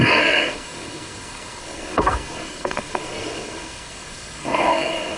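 A sharp metallic clink followed by a few light clicks as a tool bit is put to the end of a Triumph T120 crankshaft, then a short rush of noise near the end.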